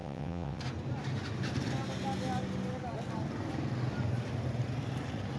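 Street traffic: motorcycle and auto-rickshaw engines running close by in a steady low rumble, with voices of passers-by in the background.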